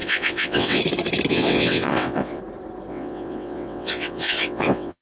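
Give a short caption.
A metal fork against a glass mixing bowl.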